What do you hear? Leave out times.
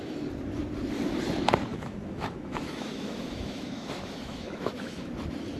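Wind on the microphone over choppy loch water: a steady rushing that swells and eases.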